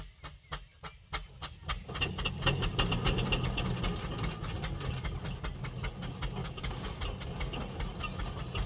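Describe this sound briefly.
Steam engine running with rapid, even beats.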